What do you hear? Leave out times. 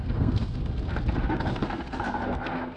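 Vitus Sommet CRX mountain bike descending a rough dirt trail, heard from an action camera riding on the bike or rider: wind buffeting the microphone and tyres rumbling over dirt, with frequent clattering knocks from the bike over bumps.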